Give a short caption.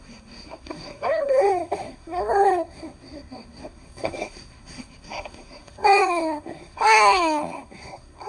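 Young baby cooing and babbling: about five high-pitched drawn-out coos that rise and fall in pitch.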